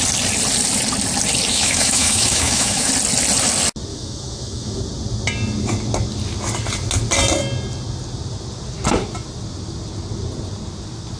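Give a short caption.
Tap water running onto cooked jjolmyeon noodles in a stainless steel strainer while hands rinse and rub them.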